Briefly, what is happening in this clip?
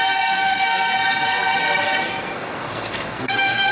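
Vehicle horns sounding in long held blasts.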